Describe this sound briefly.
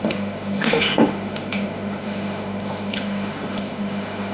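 Stainless steel spoon and fork clinking and scraping against a ceramic bowl.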